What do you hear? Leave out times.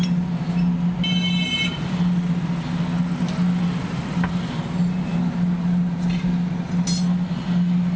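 Steady low hum of a running motor, unbroken throughout.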